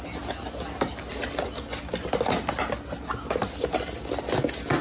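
Things being handled and packed up on a tabletop: irregular light knocks, clicks and rustles, with a sharper knock near the end.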